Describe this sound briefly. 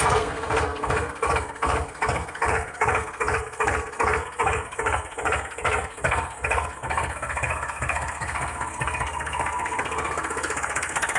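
Tractor engine starting.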